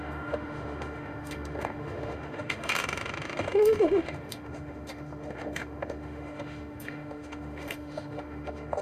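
Close-up chewing of mixed vegetables, with many small wet mouth clicks. A brief louder mouth noise comes about two and a half seconds in, followed by a short voiced sound.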